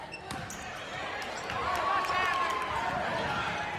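Basketball being dribbled on a hardwood gym floor amid the chatter of a crowd of spectators, with short high squeaks of sneakers on the court.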